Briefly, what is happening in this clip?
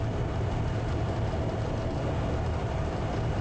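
Volvo D7C Euro 2 diesel of a Volvo B7TL double-decker bus running steadily at an even engine note with no gear changes, heard from inside the upper deck.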